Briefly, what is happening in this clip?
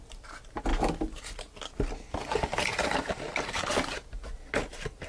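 Foil-wrapped Panini Select football card packs crinkling and tapping as they are handled, shuffled and stacked on a table: irregular rustles and light clicks, busiest in a few clusters.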